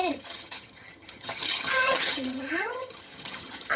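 Gift-wrapping paper crinkling and tearing as a present is unwrapped by hand, with a few short rustles about two seconds in, alongside brief vocal sounds from a child.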